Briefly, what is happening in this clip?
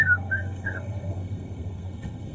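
A caged bird giving short whistled chirps.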